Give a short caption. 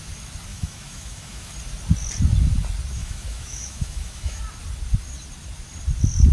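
Rural outdoor ambience.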